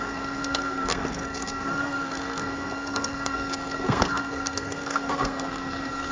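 Wooden spatula stirring and scraping chicken, onion and green pepper in a frying pan, with scattered light clicks as it knocks against the pan, over a steady low hum.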